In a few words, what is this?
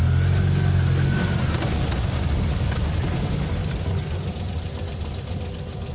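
car engine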